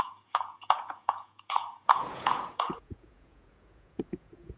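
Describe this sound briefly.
Shallow rocky stream running, with a donkey wading through it.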